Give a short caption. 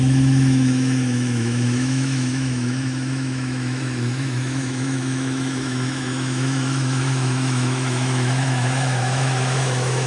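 Big-rig diesel engine idling under an open hood.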